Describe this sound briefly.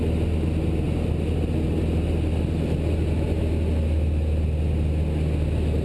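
Piston engine and propeller of a light single-engine plane heard from inside the cockpit in flight: a loud, steady drone with rushing air noise.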